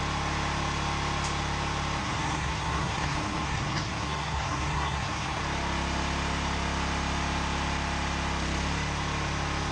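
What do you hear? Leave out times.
Small engine of a log splitter running steadily.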